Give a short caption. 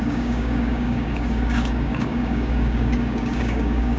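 A Pringles chip taken from the can and eaten: faint rustling and a few soft crunches, over a steady low hum.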